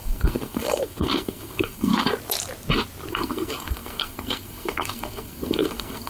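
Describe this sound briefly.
Close-miked eating of crisp McDonald's sweets: crunchy bites and chewing.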